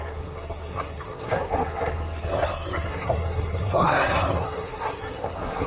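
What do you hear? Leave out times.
River current running steadily with a low rumble, and a man's hard exhalations.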